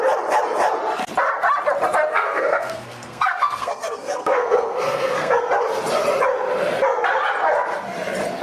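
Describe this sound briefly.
Dogs barking in rapid, repeated bursts, agitated and aggressive.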